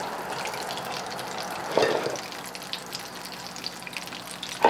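Breaded fish pieces sizzling steadily in oil in a cast-iron skillet, with two brief louder bursts, about two seconds in and near the end. The oil is not yet hot enough, so the frying is gentle.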